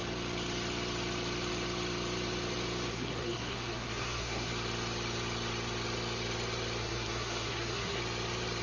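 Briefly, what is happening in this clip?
Sawmill engine running at a steady speed.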